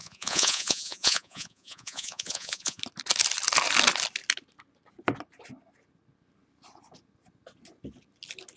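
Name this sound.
foil wrapper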